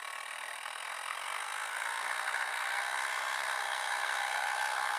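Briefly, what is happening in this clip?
Miniature paper pneumatic piston motor running on compressed air.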